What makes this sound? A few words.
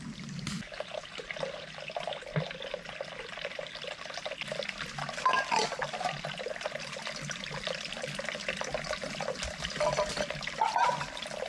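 saw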